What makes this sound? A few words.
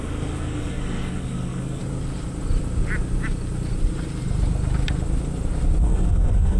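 wind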